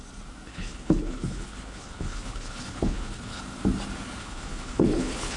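Dry-erase marker writing on a whiteboard: five sharp taps and knocks, about one a second, as the tip and hand strike the board, with faint squeaky strokes near the end.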